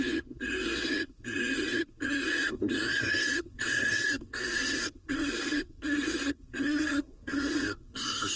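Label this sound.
barn owl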